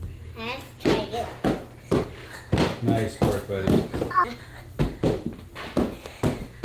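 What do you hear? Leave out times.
Bare feet thudding in quick, irregular hops as small children jump on one leg along low balance beams and rubber gym flooring, with short bursts of a child's voice between landings.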